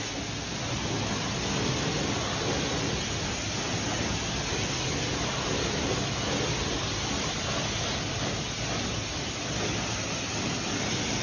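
Jet of water spraying steadily onto a dirt bike as it is washed, a dense even hiss.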